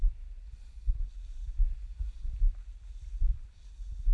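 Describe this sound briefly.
Footsteps walking through tall dry grass.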